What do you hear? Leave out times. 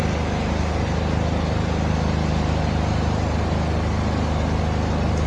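Car engines running at low speed: a steady low hum whose pitch shifts a little as the vehicles move slowly.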